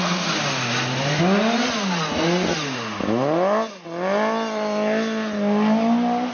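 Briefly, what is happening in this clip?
Rally car engines revving hard on a closed stage. Their pitch climbs through the gears and drops sharply on lift-off and downshifts, several times over.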